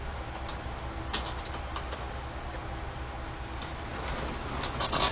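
Computer keyboard being typed on: scattered light key clicks, with a quicker run of clicks near the end, over a steady low hum.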